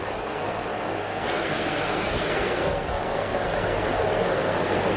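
Bosch BGS61430 Roxx'x bagless canister vacuum cleaner running at maximum power, its nozzle sucking itself fast onto fabric upholstery: a steady rush of air. It gets louder about one and a half seconds in and dips briefly a little after halfway.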